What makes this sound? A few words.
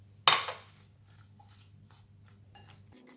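food mixing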